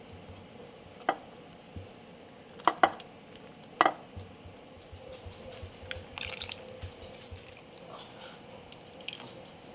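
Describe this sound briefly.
Hands pressing raw minced-beef mixture into patties and setting them down in a glass baking dish: soft squishing handling noise.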